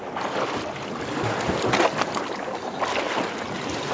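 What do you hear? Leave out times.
Small choppy waves lapping and splashing against a boat's hull in uneven slaps, with wind buffeting the microphone.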